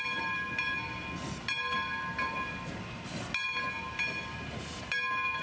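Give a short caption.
An 0-6-0 steam locomotive, Essex Terminal Railway #9, moving slowly with its bell ringing over and over at a steady beat, over a low rumble and hiss of steam.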